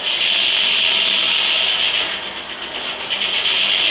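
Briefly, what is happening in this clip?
Large steam-powered circular sawmill blade cutting through an ash log, a loud grinding hiss of the teeth in the wood.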